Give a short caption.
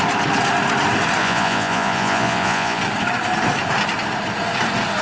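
John Deere 6155R tractor's six-cylinder diesel running under load, pulling a Massey Ferguson 2240 large square baler that clatters as it picks up and compresses hay.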